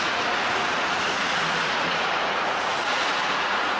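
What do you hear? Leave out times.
Ice hockey play in a large, echoing rink: a steady wash of skates scraping the ice and hall noise.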